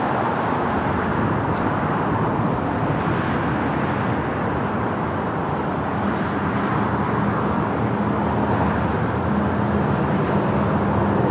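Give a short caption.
Steady road traffic noise from an expressway.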